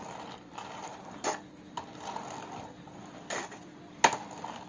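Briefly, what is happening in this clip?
Plastic toy dump truck clacking against a hard floor as it is rocked and tipped by hand.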